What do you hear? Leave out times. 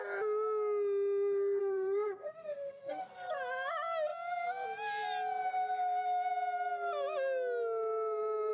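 Grey wolves howling.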